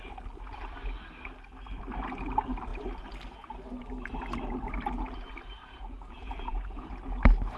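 Water splashing and churning as a diver goes down into a training tank, with a sharp knock about seven and a half seconds in and more knocks near the end.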